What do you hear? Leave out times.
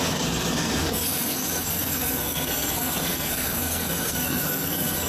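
Band sawmill running and cutting through a large log.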